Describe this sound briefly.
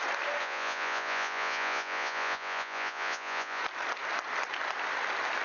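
Large crowd applauding loudly, starting suddenly and continuing steadily, with faint cheers mixed in.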